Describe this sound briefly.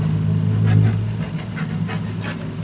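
White craft glue squeezed from a plastic squeeze bottle onto chipboard.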